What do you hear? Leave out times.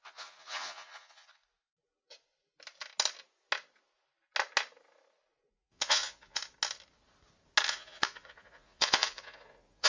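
Small pebbles handled on a wooden board: a dozen or so sharp clicks and short rattles, with gaps between them, as stones are picked up and dropped onto the wood.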